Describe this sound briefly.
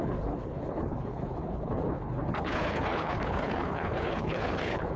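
Motorcycle engine running steadily while riding, almost buried under wind rushing over the microphone.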